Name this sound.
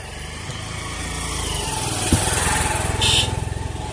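motor vehicle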